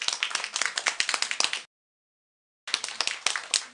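Audience applauding, a dense patter of hand claps. The sound drops out completely for about a second midway, then the clapping resumes and begins to fade near the end.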